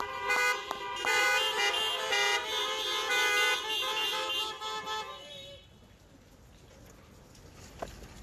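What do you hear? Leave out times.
The last handbell chord rings out and fades.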